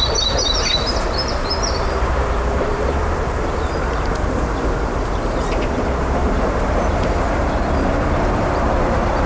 Барнаул, Алтайский край, Россия - Малаховские болота
Marsh near Malakhov street, Barnaul. Frogs, birds, distant tram, ambient sounds.
Altayskiy kray, Russia